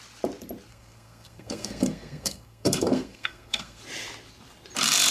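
Metal tools clink and knock against the engine as a socket is fitted onto a bolt. About five seconds in, a power impact wrench starts hammering steadily at a tight bolt.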